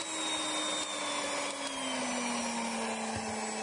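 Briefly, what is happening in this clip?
Electric hand mixer running at high speed, its twin beaters whisking eggs to a froth in a stainless steel bowl. The motor's steady hum sinks slowly in pitch.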